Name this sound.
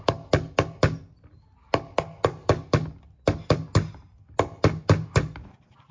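plastic fan parts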